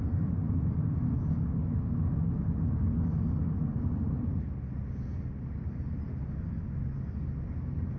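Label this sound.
car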